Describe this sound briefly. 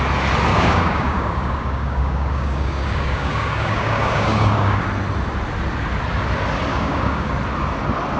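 Street traffic.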